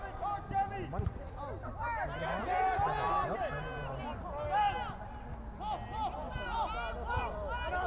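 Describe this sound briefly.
Several voices shouting and calling across an outdoor soccer field during play, overlapping and unintelligible, with occasional sharp ball kicks.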